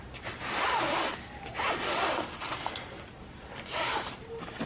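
Rubber-gloved hand swiped repeatedly across vertical blind slats, a series of rubbing swishes with short gaps between them.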